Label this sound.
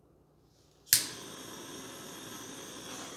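butane torch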